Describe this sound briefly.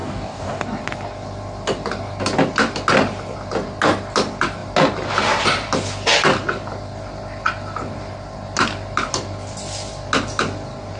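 Plastic toy kitchen utensils and pots clicking and clattering irregularly as a child handles them.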